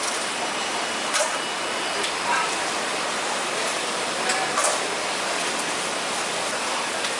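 Shellfish shells clacking a few times as they are picked out of the trays, over a steady hiss of running water and faint chatter.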